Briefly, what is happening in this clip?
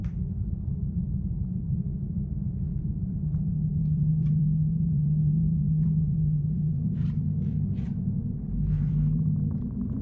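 A steady low drone, a deep hum that holds one pitch throughout, as the sound score under a stage dance piece.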